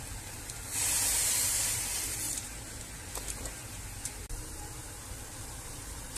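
Saucepan of water at a rolling boil, with a loud hiss about a second in that lasts about a second and a half as seasoning from a packet is poured into it, and a few faint clicks later.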